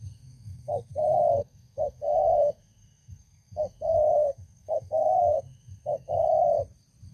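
Spotted dove cooing loudly in short-long note pairs: two pairs about a second in, then after a short pause three more pairs.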